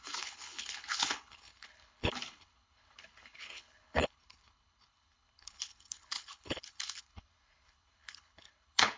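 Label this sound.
foil wrapper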